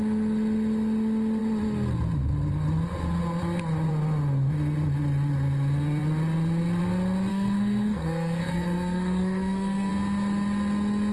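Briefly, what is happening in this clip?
Rotax DD2 kart's 125 cc single-cylinder two-stroke engine at racing speed, heard from on board, its pitch climbing and falling through the lap.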